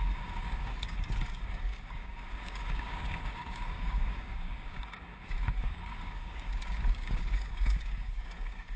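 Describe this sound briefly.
Mountain bike rolling fast down a dirt and gravel trail, with tyre crunch and many sharp knocks and rattles from the bike over bumps. Heavy low rumble from wind buffeting the helmet camera's microphone.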